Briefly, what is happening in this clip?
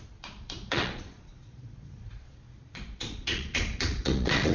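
Hammer tapping wall plugs into drilled holes in a plaster wall.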